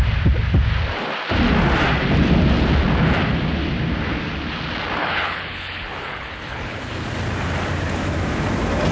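A dense, low rumbling roar from the film's soundtrack. It opens with a few wavering, rising-and-falling tones, cuts out briefly about a second in, eases in the middle and swells again, and faint steady tones come in near the end.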